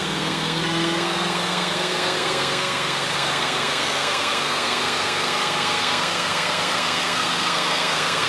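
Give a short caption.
2018 Camaro SS's 6.2-litre LT1 V8, with long-tube headers, X-pipe and stock NPP exhaust on E85, running on a chassis dyno: a steady drone at part throttle for most of the time, with a faint whine climbing slowly.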